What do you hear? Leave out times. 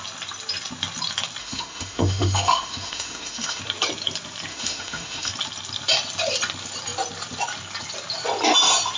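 Hot oil sizzling as masala-coated whole Indian mackerel (bangda) are laid into the pan and shallow-fried.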